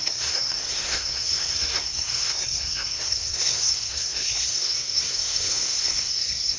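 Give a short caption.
Insects, such as crickets or cicadas, keeping up a steady high-pitched drone, with a few faint bird calls.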